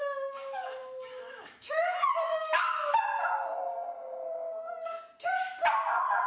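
A puppy howling: a series of long howls, each rising quickly at the start and then sliding slowly down in pitch.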